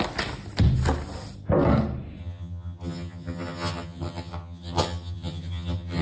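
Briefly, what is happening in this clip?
Sheet of paper being handled and cut with small scissors.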